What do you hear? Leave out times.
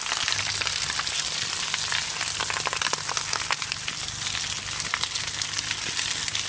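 Off-road vehicle's tyre rolling slowly through wet mud and gravel, a dense steady crackling hiss, with the engine running at low revs underneath.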